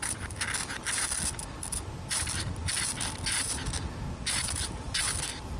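Knife blade scraped hard down a ferrocerium (ferro) rod in about a dozen quick, rasping strokes with short pauses between them. It is throwing sparks onto a pile of fatwood shavings to light them.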